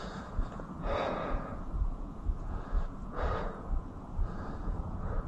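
A person breathing heavily: about five breaths at uneven spacing, each a short breathy rush.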